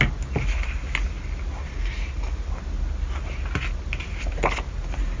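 Clear plastic sticker sheets and paper being handled on a desk: light crinkles and small clicks and taps, a few sharper ones scattered through, over a low steady hum.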